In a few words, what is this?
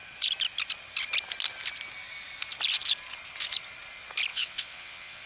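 hose fittings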